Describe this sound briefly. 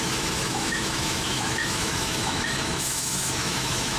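Napkin tissue packing and bundling machine running.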